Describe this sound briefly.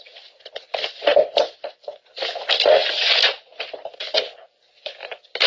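Sheets of paper rustling and being handled in irregular bursts, with a few sharp knocks.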